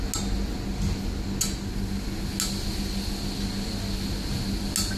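A magnetic wand tapping the glass window of a Honeywell XNX gas transmitter as menu options are selected: four sharp, light clicks, the last, about five seconds in, the loudest. A faint steady hum lies underneath.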